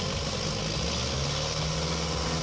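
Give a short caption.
Rebuilt VW 1.9 SDI naturally aspirated four-cylinder diesel, out of the car on an engine stand, running from cold just after catching on the third start attempt.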